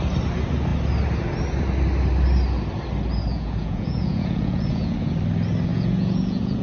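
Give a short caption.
Road traffic.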